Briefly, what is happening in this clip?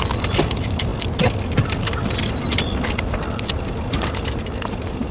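Scattered light clicks and taps of a screen spline roller pressing the rubber spline and duct-taped screen edge back into the screen frame's channel.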